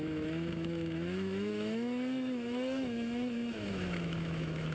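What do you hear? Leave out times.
Racing snowmobile engine heard from on board, rising and falling in pitch as the rider accelerates and backs off through the trail.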